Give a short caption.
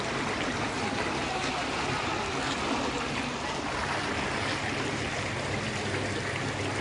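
Steady rush of water running in a flooded street drain.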